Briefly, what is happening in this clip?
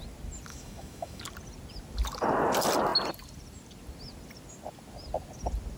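Harris hawk bathing in shallow lake water, beating her wings in it.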